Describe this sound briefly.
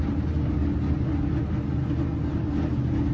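A motorboat's engine running steadily under way, a low drone mixed with the rush of the wake churning behind the stern.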